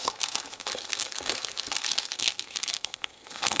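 Hands rummaging through packing material in a cardboard shipping box, with dense, irregular crinkling and crackling throughout.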